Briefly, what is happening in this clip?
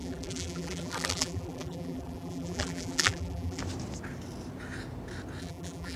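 Papers being handled: irregular rustling, crinkling and small scrapes, with a pen scratching on paper, over a faint steady room hum.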